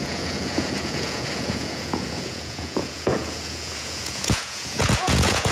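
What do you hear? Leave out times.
Ground fountain firework hissing steadily as it sprays sparks, with a few scattered pops.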